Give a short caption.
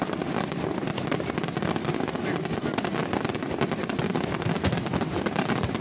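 Professional aerial fireworks display in a dense, unbroken barrage: many shell bursts and crackles overlapping without a pause, merging into one continuous loud rumble.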